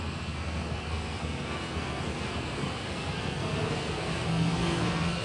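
A low, steady motor hum over a rushing outdoor noise. The hum shifts to a higher pitch near the end.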